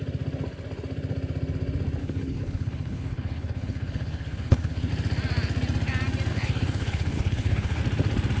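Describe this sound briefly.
Small motorboat engine running steadily as the boat moves along a canal.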